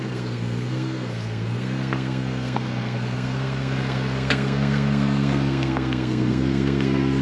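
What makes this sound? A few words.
car engine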